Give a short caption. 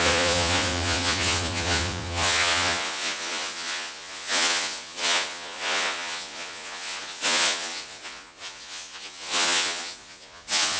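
Straw broom sweeping dry fallen leaves across concrete, a crisp rustling swish with each stroke.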